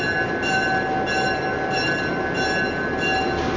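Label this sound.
locomotive bell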